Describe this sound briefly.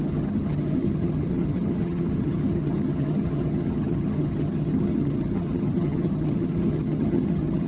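Boeing 737 cabin noise heard from a window seat over the wing: engine and runway rumble on the takeoff roll, a steady low rumble with no change in pitch.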